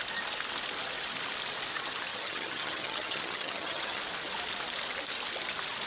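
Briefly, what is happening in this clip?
Water from the spouts of the marble Fontana del Pantheon splashing into its basin, a steady, unbroken splashing and trickling.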